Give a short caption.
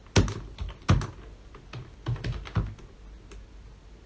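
Typing on a computer keyboard: irregular keystrokes in short runs, with pauses between them.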